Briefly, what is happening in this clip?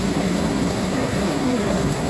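Steady drone of running industrial machinery with a low hum, unbroken throughout.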